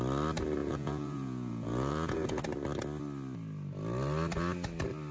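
Small motorcycle engine revved in three throttle blips about two seconds apart, each rising in pitch and then falling back toward idle.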